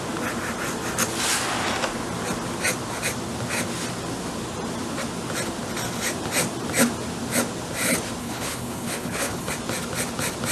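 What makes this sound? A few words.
pencil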